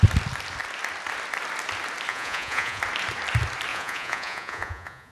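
Audience applauding at the end of a talk, a steady patter of many hands clapping that dies away about four and a half seconds in.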